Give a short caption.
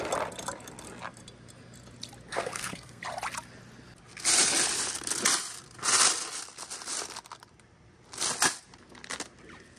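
Glass marbles rolling and clattering down a wooden water marble run lined with pegboard, with water splashing along the course and sharp clicks as marbles knock together and against the wood.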